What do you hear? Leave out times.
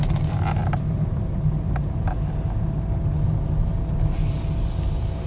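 Jaguar XE's 2.0-litre 180 hp four-cylinder diesel running at very low speed, heard from inside the cabin as a steady low rumble.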